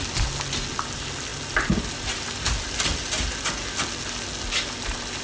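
Kitchen knife chopping cilantro on a wooden cutting board: scattered, irregular knocks of the blade against the board over a faint background hiss.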